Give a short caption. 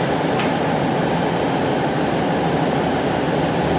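Steady loud running noise of concrete pile production-line machinery.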